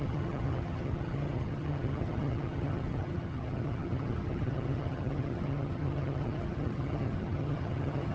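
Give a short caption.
Steady in-flight cabin drone of a Boeing 737-800, heard from a window seat beside the wing-mounted CFM56-7B turbofan engine, with a strong low hum. The engine noise and the rush of air run on without change.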